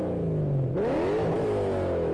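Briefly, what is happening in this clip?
BMW E39 M5's S62 V8 blipped through a header-back exhaust with an X-pipe and four resonators: about seven sharp revs from idle.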